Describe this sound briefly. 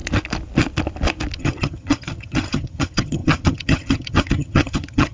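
Close-miked chewing of raw oyster: a dense run of wet, squishy mouth clicks and smacks.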